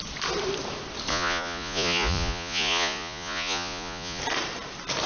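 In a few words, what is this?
footsteps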